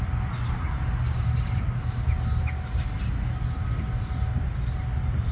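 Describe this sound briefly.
Outdoor ambience dominated by a steady low rumble with a constant faint hum.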